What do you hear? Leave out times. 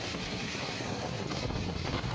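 Motorcycle riding at steady speed on the open road.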